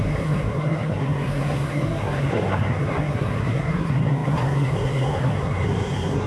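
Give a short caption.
Volvo wheeled excavator's diesel engine running steadily under load as it digs, with a steady high whine over the engine hum and occasional knocks and clanks.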